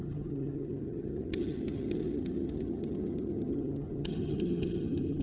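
Dark ambient horror drone: a deep, steady hum with throbbing low tones, and light crackling that comes in about a second in and again near the end.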